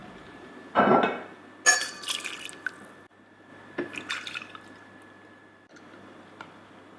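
Drinks being poured into a stainless steel cocktail shaker. A shot of rum goes in with a short splash about a second in, and a glass clinks sharply just after. Around four seconds in, juice is poured in from a bottle.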